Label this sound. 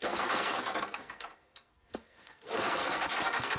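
generator engine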